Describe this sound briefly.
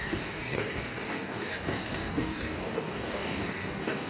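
Train cars rolling past, wheels clicking over rail joints with a faint high wheel squeal.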